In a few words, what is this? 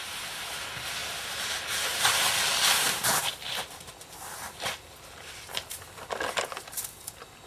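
footsteps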